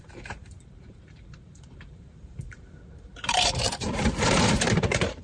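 Tortilla chips crunching and crackling. After a near-silent start with a few faint clicks, a dense run of crisp crackles begins a little past halfway.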